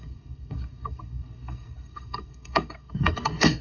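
Scattered light clicks and taps of hands handling the plastic battery-compartment parts of a 1/8-scale RC truck's chassis, with a sharper click near the end.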